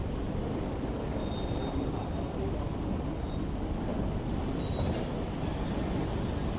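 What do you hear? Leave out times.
Steady low rumble of a Star Ferry's engines running while the boat lies alongside the pier.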